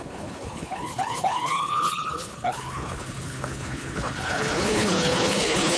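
Police siren giving several short rising whoops in quick succession, then a longer rising wail, followed by motorcycle engines revving and growing louder over the last couple of seconds.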